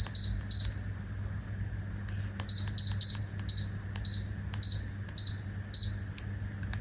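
Somogyi Home FKF 59201 wall fan heater's control unit beeping once for each remote-control button press as the timer setting steps up: short high beeps, four in quick succession, a pause of about two seconds, then about eleven more that come further apart toward the end. A steady low hum runs underneath.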